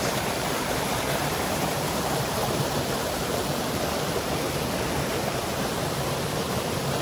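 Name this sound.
spring water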